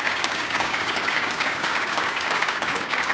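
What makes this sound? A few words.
applause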